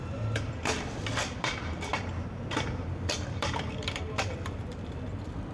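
Stunt scooter knocking and clattering against hard ground: about eight sharp, irregular knocks over three and a half seconds, starting about half a second in, over a low hum.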